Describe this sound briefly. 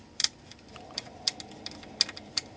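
Small screwdriver turning a machine bolt that is cutting its own threads into a fiberglass circuit board: a dozen or so irregular sharp little clicks and ticks of the blade in the bolt head.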